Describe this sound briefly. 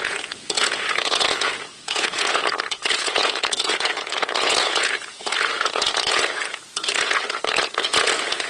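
Snails in their shells being stir-fried in a metal wok. A slotted metal ladle scrapes the pan and the shells clatter and knock against each other in quick irregular clicks over a steady sizzle.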